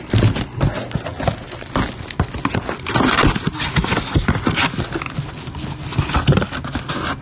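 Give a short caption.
A cardboard trading-card blaster box being torn open by hand, with the wrapped card packs inside crinkling as they are handled, and scattered taps and clicks throughout.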